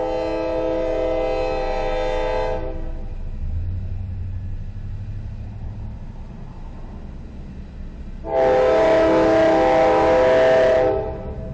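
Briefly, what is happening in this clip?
Diesel locomotive horn, the multi-note chord of a Norfolk Southern GE, blowing two long blasts.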